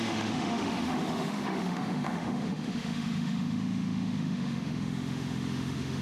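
BMW G80 M3's twin-turbo 3.0-litre straight-six idling steadily through its quad exhaust, just after a rev.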